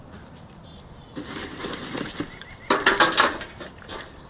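Dry twigs and kindling crunching and snapping as they are handled and broken up, in a rustling stretch that ends in a louder burst of crackling about three seconds in.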